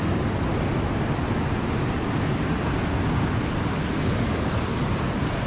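Mountain creek whitewater rushing and churning over boulders through a narrow rock gorge: a loud, steady rush of water.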